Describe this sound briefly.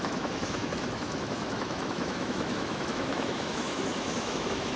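MAN four-axle dump truck driving slowly over gravel: diesel engine running with tyres crunching on the stones.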